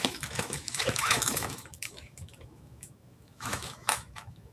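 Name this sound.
plastic film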